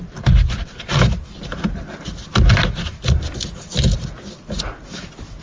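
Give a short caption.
Hands working wiring and plastic connectors under a car dashboard: irregular light clicks and rustling as a light's plug is fitted back in.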